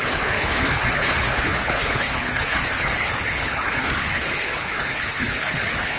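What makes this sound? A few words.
river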